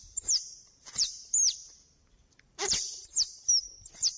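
Plantain squirrel calls used as a hunting lure, a blend of mating and fighting calls: a run of sharp, very high chirps, each sweeping quickly down in pitch, about ten in all, with a short pause about one and a half seconds in.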